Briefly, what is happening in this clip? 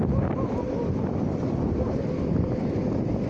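Wind buffeting the phone's microphone while riding a road bike, a steady loud rush of air mixed with the sound of the ride.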